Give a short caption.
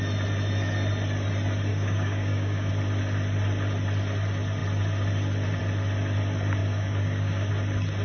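Indesit front-loading washing machine running with a steady, unbroken low hum.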